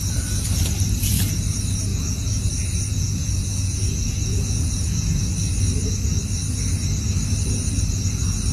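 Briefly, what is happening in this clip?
Crickets chirping steadily: a continuous high trill with a higher note pulsing at an even pace above it, over a low steady hum.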